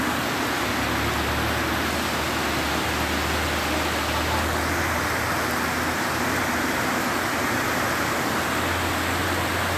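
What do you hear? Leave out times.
Heavy rain and water running over a flooded street make a steady, loud hiss.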